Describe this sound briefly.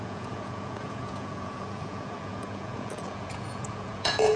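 Steady machine hum in a kitchen.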